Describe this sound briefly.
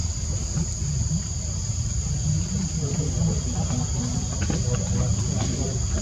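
Steady high-pitched drone of forest insects, in two even, unbroken tones, over a low background rumble.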